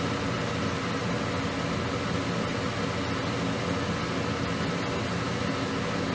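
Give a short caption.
Metal lathe running steadily.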